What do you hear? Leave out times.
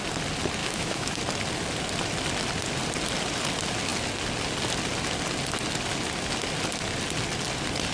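Steady rain hitting a window, with scattered sharp clicks and pops from a crackling wood fire.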